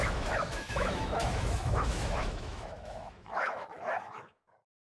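Dog barking and yipping in quick succession, an attacking dog in a fight. It cuts off about four and a half seconds in.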